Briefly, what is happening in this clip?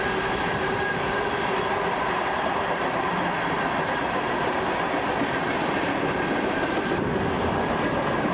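Freight train rolling on the rails: a steady rumble and clatter of wheels with a few held squealing tones.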